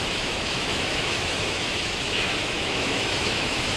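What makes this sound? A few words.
rain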